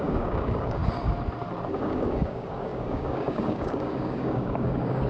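Wind noise on the microphone over a steady low rumble of mountain-bike tyres rolling along a dirt trail.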